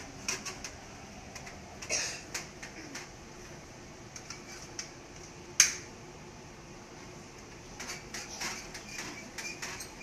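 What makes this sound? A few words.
baby jumper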